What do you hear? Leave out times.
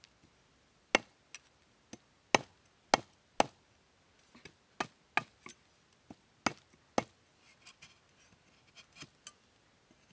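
Machete blade chopping into a peeled forked wooden stick resting on a log.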